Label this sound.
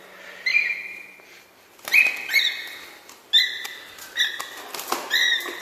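cockatiel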